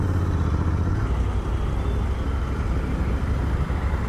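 Motorcycle engine running at low speed in town traffic, a steady low engine note heard from the rider's seat.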